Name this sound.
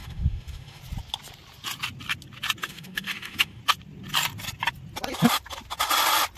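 cordless drill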